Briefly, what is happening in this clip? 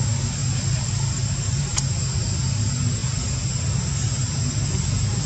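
Steady background noise: a low rumble under a constant high-pitched whine, with a few faint clicks; no calls from the monkeys.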